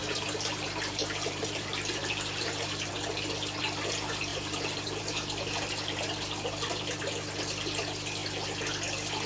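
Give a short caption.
Koi pond water trickling and splashing steadily, with a steady low hum underneath.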